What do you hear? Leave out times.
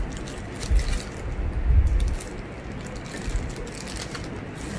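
Disposable plastic gloves crinkling and rustling in two spells as hands handle and stuff fried tofu pouches, with a few dull thumps.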